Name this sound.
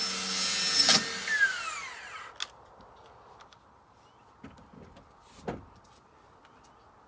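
power tool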